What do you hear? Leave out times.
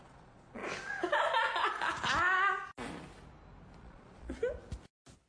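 A woman farting.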